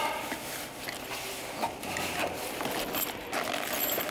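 Gear being rummaged through in a padded nylon carry bag: fabric rustling with scattered light clicks and clinks of cables, metal clasps and small parts being handled, and a brief buzz right at the start.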